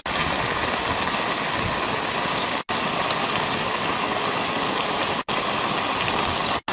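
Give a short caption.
Shrimp and red chillies boiling in broth in a wok over a wood fire: a steady bubbling hiss, with four very brief drop-outs.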